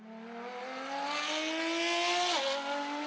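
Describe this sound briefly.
Car engine accelerating hard through the gears, its pitch climbing steadily.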